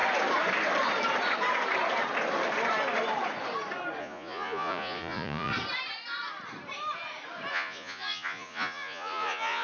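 Football crowd on a small terrace cheering and chattering after a goal, a dense mass of voices that thins out. About five and a half seconds in it cuts to open-air match sound: scattered players' shouts and a few sharp ball kicks.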